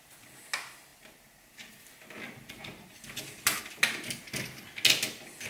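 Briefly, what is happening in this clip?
Irregular small clicks and knocks of a plastic socket front plate, stiff copper conductors and a screwdriver being handled while the wires are fitted into the socket's terminals and the terminal screws tightened.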